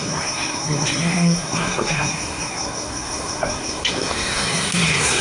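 A cricket chirping steadily, a faint continuous high pulsing trill. Faint low 'mm' hums come and go under it, with a couple of small clicks in the second half as beer is sipped.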